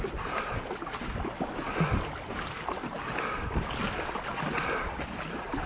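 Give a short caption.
Paddle strokes dipping and splashing in a steady rhythm as a racing canoe moves through the water, with wind buffeting the microphone.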